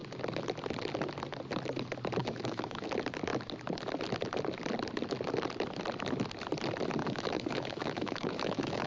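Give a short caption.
Steady patter of rain, a dense, even crackle of drops.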